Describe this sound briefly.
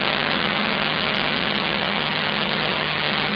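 A Piper J3 Cub RC model plane's motor and propeller running steadily in flight, picked up by a camera on the plane, over a loud, continuous rush of wind. The pitch shifts slightly a couple of times as the throttle changes.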